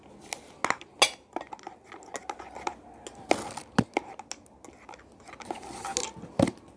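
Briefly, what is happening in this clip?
Tableware being handled on a table: irregular clicks, clinks and knocks from dishes, a mug and a lidded thermos jar, a few of them louder than the rest.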